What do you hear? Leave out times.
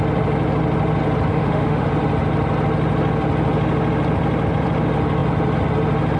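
1992 Harley-Davidson Heritage Softail Classic's 1340 cc Evolution V-twin idling steadily, with no revving.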